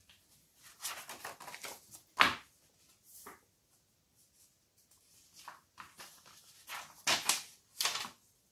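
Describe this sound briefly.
Paper instruction manual being handled and its pages turned, with soft rustling and a few short knocks and taps.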